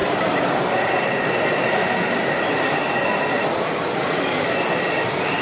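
Hydraulic pump of a 1:8 scale Akerman H14B model excavator whining steadily as the boom and bucket swing over to the tipper, its thin high whine coming and going with the controls over a steady background din.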